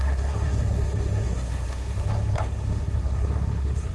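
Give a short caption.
Car engine idling steadily with a deep, even exhaust rumble, running okay.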